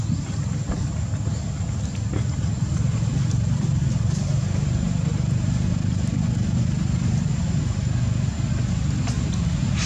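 Steady outdoor background noise: a low rumble that grows louder about two and a half seconds in, under a thin, high, steady tone and a few faint ticks.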